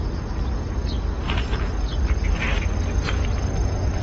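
Garden ambience: a steady high insect trill, typical of crickets, with a few short chirps around the middle and a low rumble underneath.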